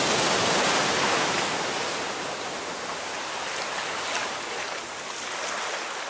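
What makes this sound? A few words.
ocean waves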